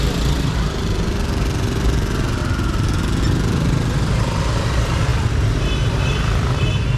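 Busy street traffic, mostly small engines running with a steady low rumble. A brief high beeping comes in about six seconds in.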